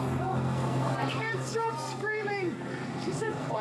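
Unintelligible voices, drawn-out and gliding in pitch, over a steady low droning hum.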